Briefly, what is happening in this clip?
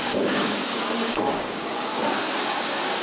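Steady hiss of car assembly-hall ambience.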